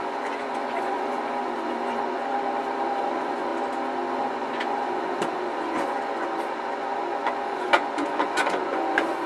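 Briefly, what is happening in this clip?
High-reach demolition excavator running with a steady engine and hydraulic drone as its crusher jaws work into the top floor of a building.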